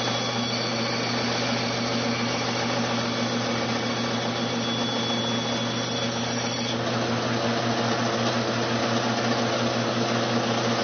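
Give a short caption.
Bandsaw motor running steadily while its blade cuts a curve through a block of scrap wood, with a constant hum under the cutting noise.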